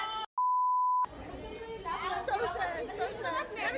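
A steady, high edited-in beep tone, about three-quarters of a second long, comes in about half a second in just after the sound cuts off abruptly. It is followed by several women talking and exclaiming over one another.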